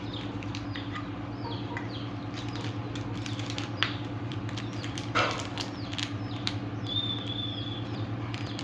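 Small birds chirping again and again with short falling notes, over a steady low hum, while small foil and plastic jewellery packets rustle and click as they are handled, loudest twice near the middle.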